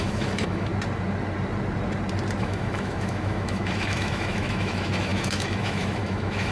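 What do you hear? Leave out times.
Steady low background hum.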